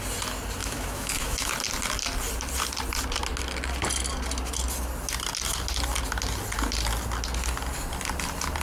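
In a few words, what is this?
paper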